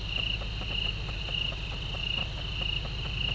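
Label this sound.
cricket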